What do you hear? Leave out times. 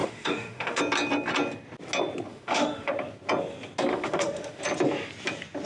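Hand ratchet wrench clicking in short irregular runs, with metal clinks, as the bolts on the steel brush guard's side mounts are tightened.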